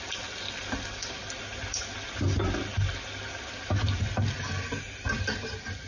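Hot oil sizzling steadily as batter-coated mung bean balls deep-fry in a steel saucepan, with a metal slotted spoon knocking and clinking against the pan a dozen or so times as the fried balls are lifted out; the loudest knocks come around the middle.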